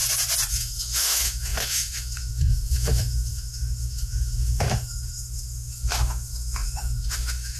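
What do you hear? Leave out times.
Salt and pepper being dispensed over eggs in a pan.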